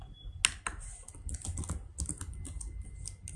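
Typing on a computer keyboard: a run of irregular keystroke clicks that begins about half a second in, after a near-quiet pause.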